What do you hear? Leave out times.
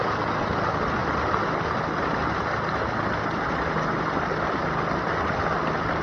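Heavy jet of water from a water truck's hose pouring and splashing into an above-ground pool, a steady rushing sound, with the truck's engine running steadily underneath.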